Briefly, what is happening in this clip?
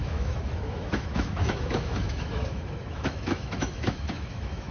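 TasRail freight train's container and empty flat wagons rolling past: a steady rumble of steel wheels on rail with a constant run of sharp clicks as the wheels cross rail joints.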